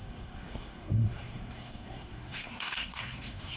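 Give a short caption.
Tarot cards being handled and shuffled.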